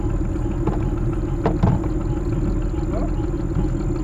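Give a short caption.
Boat motor idling steadily.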